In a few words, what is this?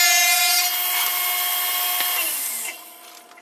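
table saw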